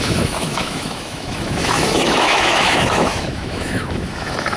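Alpine skis sliding and scraping over snow on a downhill run, with wind rushing on the handheld camera's microphone. A louder swish of snow about two seconds in lasts roughly a second.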